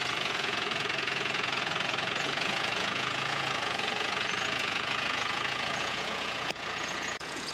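An old jeep's engine running as it drives over a rough off-road track, loud and steady, dropping slightly about seven seconds in.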